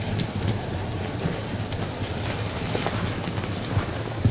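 Meat sizzling on a wire grill over a wood campfire, a steady hiss with scattered sharp crackles and pops from the burning wood.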